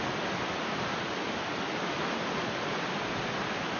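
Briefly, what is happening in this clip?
Shallow mountain river rushing steadily over a rocky bed.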